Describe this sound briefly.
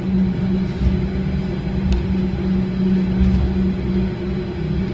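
Cabin noise inside a Bombardier CRJ200 taxiing: a steady drone from its rear-mounted GE CF34 turbofans at taxi power, with an uneven low rumble from the wheels rolling over the concrete.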